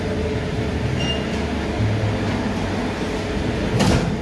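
Steady low hum of café background while chai is sipped from a china cup, with one short, louder noise about four seconds in as the cup is lowered.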